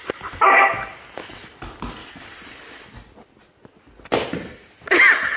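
Alaskan shepherd (Malamute–German Shepherd mix) puppy barking: one loud bark about half a second in, then two more near the end.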